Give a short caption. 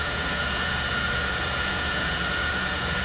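Steady background room noise: a constant low hum and hiss with a faint steady high whine.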